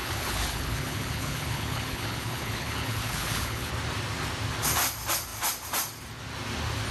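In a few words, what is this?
metal parts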